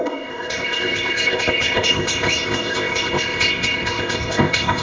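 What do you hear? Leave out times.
MBTA commuter train horn sounding four blasts for a grade crossing, the third one short and the last one long, over the steady ringing of the crossing bell. After the last blast the train reaches the crossing, and the rumble of its wheels and coaches rises as the cars pass.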